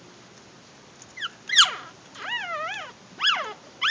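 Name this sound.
puppy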